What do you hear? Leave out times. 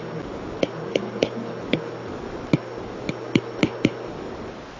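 Stylus tip tapping on a tablet's glass screen while drawing by hand: faint, sharp clicks scattered irregularly, some in quick runs of three to five.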